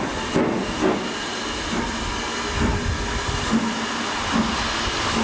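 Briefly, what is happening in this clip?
Steam locomotive.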